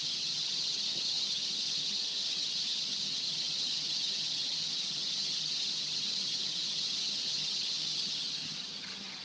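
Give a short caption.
A large flock of birds gathering in a tree to roost, hundreds of high calls merging into one dense, continuous chatter.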